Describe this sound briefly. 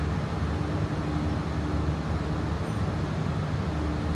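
Nodwell tracked carrier's engine idling steadily.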